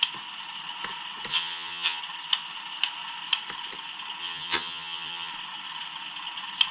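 Turn-signal relay ticking from a Beier SFR-1 RC sound module's small loudspeaker, about two even ticks a second. A single louder click comes a little past the middle, the ticking pauses for about two seconds, then resumes near the end.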